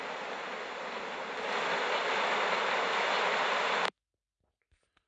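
Steady, loud hissing noise from a trail camera clip's audio track, played back on a phone. It steps up in loudness about one and a half seconds in, then cuts off abruptly as playback stops, leaving only a few faint clicks.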